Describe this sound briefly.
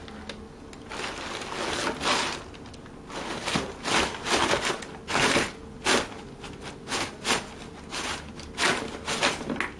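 Brown kraft wrapping paper crinkling and rustling in irregular bursts as a cat paws and pushes through it in a cardboard box.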